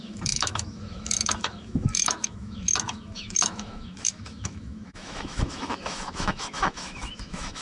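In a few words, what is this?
hammer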